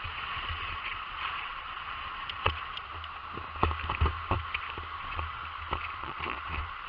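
Small waves lapping on the shore, with wind rumbling on the microphone and scattered light clicks and taps from about a third of the way in.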